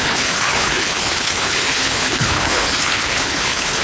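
Light rain falling on forest foliage: a faint, steady hiss with a few small ticks.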